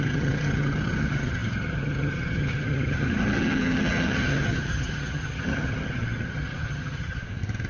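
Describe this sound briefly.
Quad bike (ATV) engines running over a rough muddy track, revving up louder several times.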